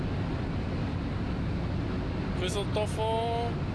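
Steady road and engine noise inside a car's cabin while driving, a loud, unbroken low rumble. A short drawn-out vocal sound comes in about three seconds in.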